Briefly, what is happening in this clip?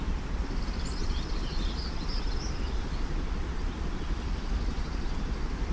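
Steady white-noise rush, heaviest in the low end, with small birds chirping and twittering over it at intervals.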